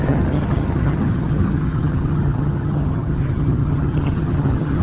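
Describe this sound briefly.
Steady, loud wind buffeting the camera microphone, a dense low rumble from the airflow of a tandem paraglider in flight.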